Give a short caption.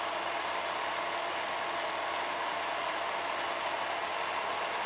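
Film projector running steadily, a constant mechanical whir that stays even throughout.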